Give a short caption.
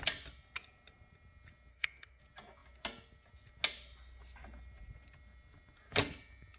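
Irregular clicks and light taps of a carburetor and its throttle cable being handled while the cable end is worked into the carb.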